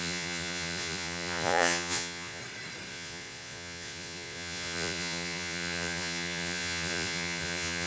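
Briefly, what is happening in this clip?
Open-top freight gondola wagons of a long freight train rolling past at close range: a steady rumble of steel wheels on rail with thin squealing tones from the wheels.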